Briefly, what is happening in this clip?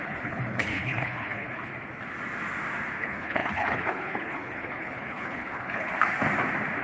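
Hockey skates scraping and carving on rink ice, a steady hiss.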